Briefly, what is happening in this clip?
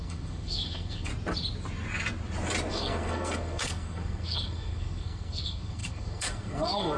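A thin aluminum sheet being slid across metal drawer slides.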